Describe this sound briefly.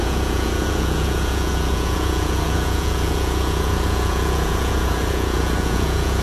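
Steady low drone of a purse-seine fishing boat's engines and deck machinery running at a constant level during net hauling.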